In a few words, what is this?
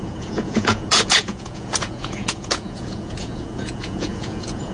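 tool handling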